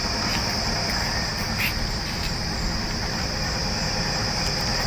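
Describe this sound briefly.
Steady high-pitched chorus of insects, unbroken in rhythm or pitch.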